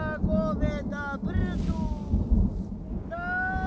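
A high-pitched voice calling out words to cattle in a chant of short held syllables, then one long held call near the end. A steady low rumble of wind on the microphone runs underneath.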